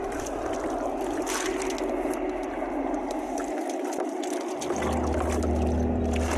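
Water dripping and trickling off a cast net as its catch of tilapia is shaken into a plastic tub, with a few sharp knocks. A low steady hum comes in about five seconds in.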